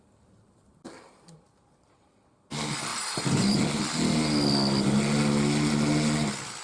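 A power saw plunge-cutting through a thin wooden wall panel. After a short knock, the motor starts about two and a half seconds in and runs with a steady pitched drone, rising a little as it gets up to speed, then stops suddenly about a second before the end.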